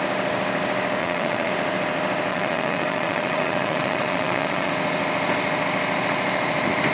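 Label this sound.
fire engine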